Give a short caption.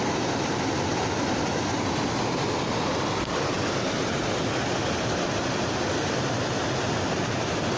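Water rushing down a small rocky cascade into a pool: a steady, even rush of whitewater that keeps the same level throughout.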